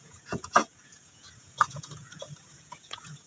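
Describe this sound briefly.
Irregular metallic clicks and knocks as a Vespa scooter's rear clutch pulley and toothed drive belt are handled and fitted onto the transmission shaft by hand.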